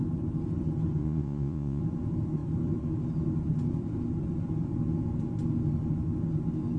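Steady low rumble of ship engines with a constant hum, heard from inside the ferry; a few faint clicks around the middle.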